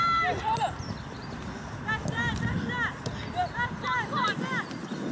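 Women's football players shouting and calling to each other during play: a loud shout at the very start, then scattered short, high-pitched calls from further away.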